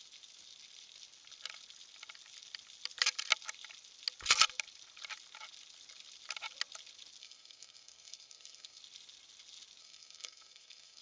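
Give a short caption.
Underwater crackling.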